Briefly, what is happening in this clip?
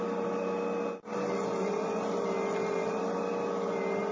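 Hitachi ZX125W wheeled excavator's engine and hydraulics running steadily, heard from inside the cab, with a steady whine that wavers slightly in pitch.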